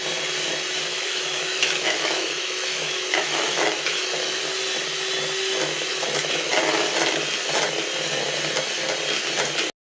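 Electric hand mixer running steadily, its beaters whipping instant coffee, sugar and water into a thick, frothy coffee batter in a plastic bowl. It cuts off suddenly near the end.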